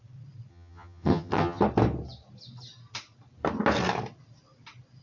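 Sharp metallic clicks and knocks of pliers working against a brass ball valve body to pull out its ball, with three close clicks about a second in and a short scraping clatter near three and a half seconds in.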